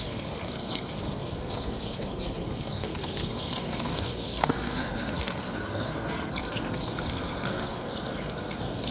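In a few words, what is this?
chirping animals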